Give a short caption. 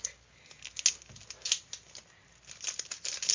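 A trading card pack's wrapper being torn open and crinkled in the hands, a run of irregular crackles and rips.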